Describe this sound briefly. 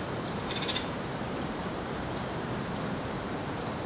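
Insects giving a steady, unbroken high-pitched drone.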